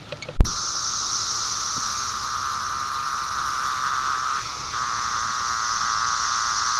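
A 17-year periodical cicada held in the hand singing right by the microphone: a loud, steady buzz that starts suddenly just under half a second in.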